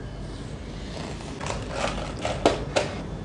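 Handling noise in a wooden drawer: a few light knocks and clicks with some rustling as pouches and boxes are shifted into place, the sharpest knock about two and a half seconds in, over a low steady hum.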